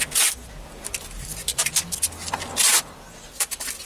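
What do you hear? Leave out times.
Hands rubbing, scraping and knocking a plastic board and wood pieces together, with scattered clicks.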